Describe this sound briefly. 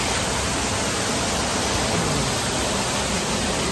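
Artificial indoor waterfall splashing into its rock pool close by, a loud steady rush of water.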